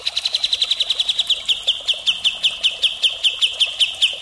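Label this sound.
bulbul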